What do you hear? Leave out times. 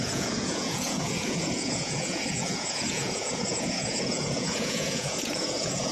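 Night chorus of insects, crickets trilling steadily in high-pitched bands; the calls are not from frogs. A few faint clicks sound over it.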